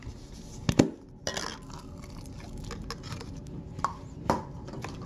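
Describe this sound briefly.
Plastic slime tubs and lids clacking and clinking against a large glass bowl while slime is squeezed and peeled out of them: a string of irregular sharp knocks, a few leaving a short ring.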